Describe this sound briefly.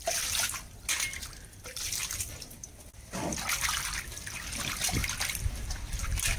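Water splashing and dripping in a steel basin as hands wash shucked clam meat.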